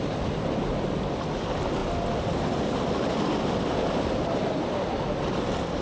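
Steady wind noise on the microphone over surf and waves, mixed with the low rumble of a large motor yacht's engines running through the inlet.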